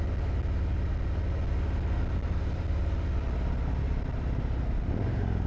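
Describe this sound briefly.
Harley-Davidson Road Glide's Milwaukee-Eight 107 V-twin running at low road speed in slow traffic, a steady deep rumble heard from the rider's seat.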